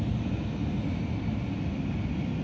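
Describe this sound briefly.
Passenger train running across a steel truss railway bridge: a loud steady rumble with a faint wheel squeal.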